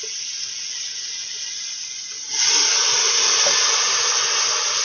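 Onions frying in hot ghee in a metal cooking pot, a steady sizzle. About two and a half seconds in, water is poured into the hot ghee and the pot breaks into a much louder sizzling hiss of steam that carries on.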